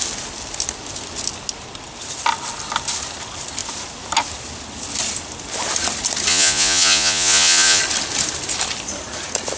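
Branches, leaves and dry brush rustling and crackling as someone pushes through close to the microphone, with irregular sharp snaps that grow denser for a couple of seconds past the middle.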